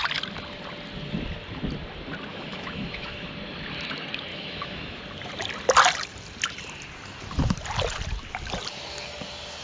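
A small snook released into shallow seawater, hitting the surface with a short splash about five and a half seconds in. Wind rumbles on the microphone throughout.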